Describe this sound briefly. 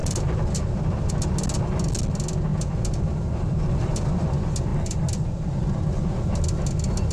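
Metro Manila MRT Line 3 train running, heard from inside the car: a loud, steady low rumble with scattered clicks and rattles throughout.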